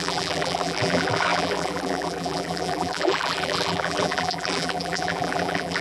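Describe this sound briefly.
Lobster pot being hauled up the side of a small open boat: a steady mechanical whirr with many clicks and knocks of rope and wet pot against the hull. Water splashes and streams off the pot as it comes out of the sea.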